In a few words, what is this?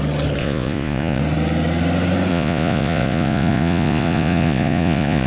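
tractor engine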